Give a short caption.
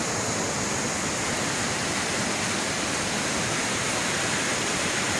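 Mountain stream in full spate after heavy rain, white water rushing steadily over rocks.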